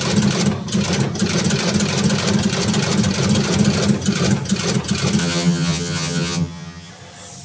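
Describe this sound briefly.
Automatic PCB component insertion machine running.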